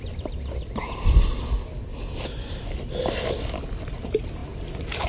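Low rumble of wind and handling on a body-worn camera microphone, with a few short breaths through the nose, and a sharp knock right at the end.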